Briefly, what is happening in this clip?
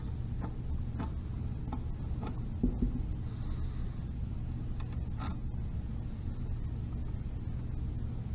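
Light metal clicks and clinks of tools and parts as a shift arm is fitted and its bolt tightened with a ratchet wrench on a Harley five-speed transmission.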